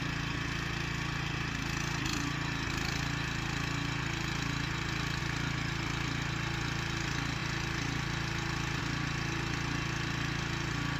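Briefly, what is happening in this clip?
Small petrol engine on an airless road marking machine running steadily at a constant speed, with a few brief clicks.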